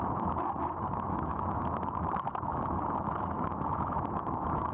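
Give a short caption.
Mountain bike riding fast down a muddy dirt trail: a steady rushing noise from the knobby tyres and the bike's speed, broken by short knocks and rattles.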